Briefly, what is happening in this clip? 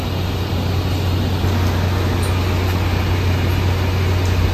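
Steady low machinery hum and drone aboard a ferry.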